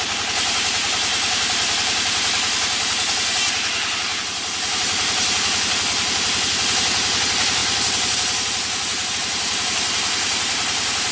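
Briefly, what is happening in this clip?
Sawmill machine running and cutting a wooden board lengthwise into thin planks.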